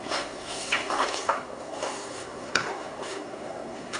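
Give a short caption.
Decorative paper rustling and the clicks of a plastic hand-held heart paper punch.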